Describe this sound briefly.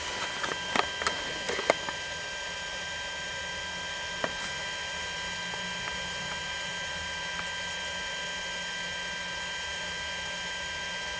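Steady electrical hum with several thin, high, constant whining tones.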